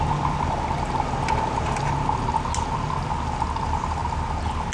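Water-contaminated fuel from a riding mower's tank running steadily out of the carburetor fuel fitting into a ceramic mug, being drained until clean gas comes through. A sharp click near the end.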